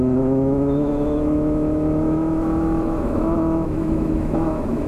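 Kawasaki Ninja ZX-6R's inline-four engine, fitted with a loud aftermarket exhaust, pulling steadily up through the revs as the bike accelerates on the road. About three seconds in, the note breaks and drops in pitch as the rider eases off, with wind and road rumble underneath.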